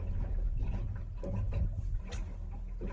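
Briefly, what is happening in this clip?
Water lapping and slapping against the aluminum hull of a drifting Willie boat, a continuous run of small irregular splashes, over a steady low rumble of wind on the microphone.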